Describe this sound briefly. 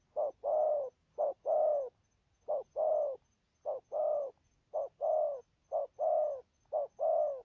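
Spotted dove giving its excited bowing coo ('gù').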